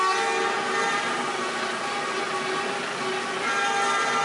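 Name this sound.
truck horn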